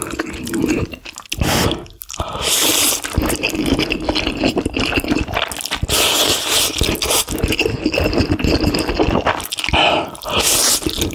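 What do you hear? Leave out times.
A person eating close to the microphone.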